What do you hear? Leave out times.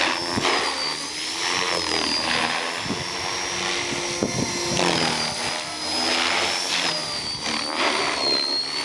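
Align T-Rex 470LM electric RC helicopter flying 3D aerobatics: a high motor-and-gear whine that wavers in pitch as the load changes, over the chop of the rotor blades.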